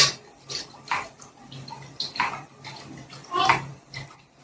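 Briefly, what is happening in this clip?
Water splashing and dripping in irregular bursts, over a faint steady low hum.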